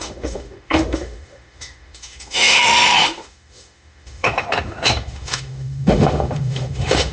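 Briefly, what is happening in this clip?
Socket-wrench ratchet clicking rapidly in long runs with short pauses, as lug nuts on an alloy wheel are worked loose.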